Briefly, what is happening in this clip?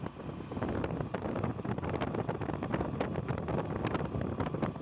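Wind rushing and buffeting over the microphone of a moving vehicle, with road and vehicle noise underneath.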